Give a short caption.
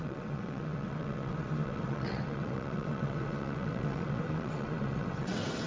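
Steady drone of ceramics-factory machinery with several short bursts of hiss.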